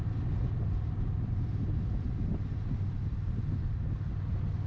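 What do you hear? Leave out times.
Honda Rebel 1100 DCT's parallel-twin engine running steadily while cruising at a constant road speed, with wind noise on the microphone.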